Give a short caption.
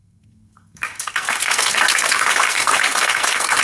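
A faint low hum.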